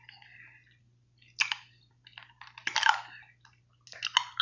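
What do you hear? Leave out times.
Mouth sounds of a hard butterscotch candy being sucked and chewed: short wet clicks and crunches in scattered bursts.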